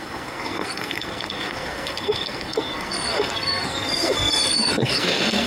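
Puppies whining and whimpering: a run of short, high squeaks that each fall in pitch, coming several in a row in the second half, with some lower whines and a rustle of dry grass near the end.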